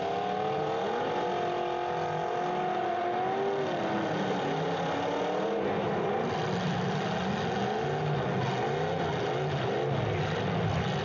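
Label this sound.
car engine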